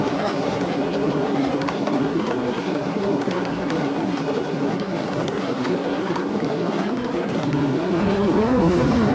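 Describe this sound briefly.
Wooden roller coaster train running at speed over its track, heard from the front car: a continuous loud rumble and rattle of the train on the wooden track with rushing air, swelling and easing as it goes through drops and turns.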